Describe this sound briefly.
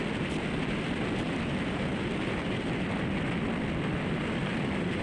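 Steady rushing noise of an SUV on the move: road and wind noise, level throughout.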